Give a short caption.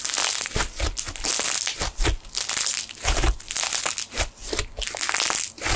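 Snow fizz slime, a PVA-glue slime mixed with plastic snow, pressed, squeezed and kneaded by hand, giving irregular bursts of crackling, fizzing pops.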